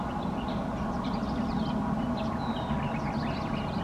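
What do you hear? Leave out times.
Distant twin Alco diesel locomotives running steadily while hauling a passenger train.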